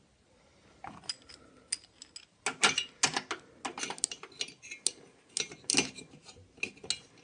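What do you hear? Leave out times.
Metal hand tools clinking and clicking as a ratchet socket wrench is picked up, handled and fitted to the cylinder-head nuts of a Vespa PX engine.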